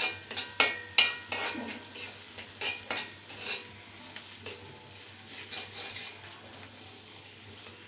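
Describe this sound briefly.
Spice paste with chili and turmeric powder being stirred and fried down (bhuna) in a metal karahi.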